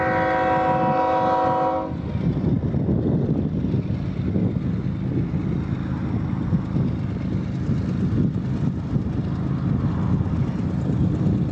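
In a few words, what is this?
train horn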